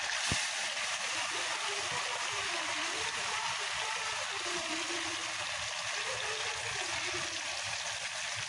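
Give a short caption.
Pieces of fish frying in hot oil in a karahi.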